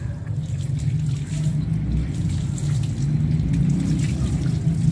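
Water running steadily from a garden hose and splashing over a dog's wet coat and the concrete beneath as the dog is rinsed.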